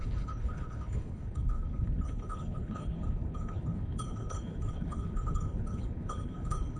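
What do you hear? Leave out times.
Ambient sound of a grazing flock of sheep and goats, with a short high note repeating steadily throughout.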